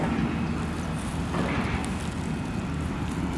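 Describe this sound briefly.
Steady low outdoor rumble.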